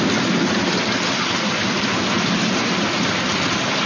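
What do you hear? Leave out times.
Heavy rain mixed with marble-sized hail pelting deck boards, plants and the ground: a dense, steady hiss that does not let up.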